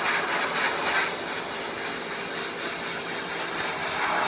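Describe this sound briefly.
Pressure washer running, its jet hissing steadily against a wooden lattice fence over the machine's hum, washing down the weathered wood before refinishing.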